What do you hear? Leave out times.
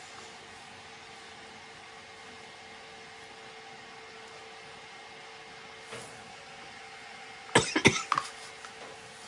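Steady faint room hum, broken by a few sharp clicks and knocks from plastic paint cups and a plastic spoon being handled on the work table.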